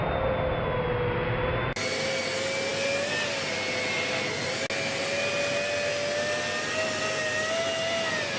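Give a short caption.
Dyson Cinetic Big Ball Animal Pro vacuum cleaner running over a shaggy rug, a steady motor whine that wavers slightly in pitch.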